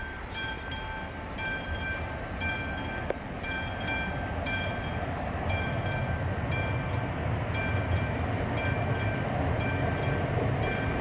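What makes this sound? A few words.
crossing bell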